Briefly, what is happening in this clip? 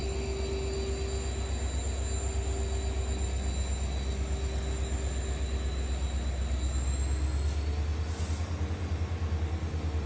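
WDP4 diesel-electric locomotive with an EMD two-stroke engine pulling away under power close by.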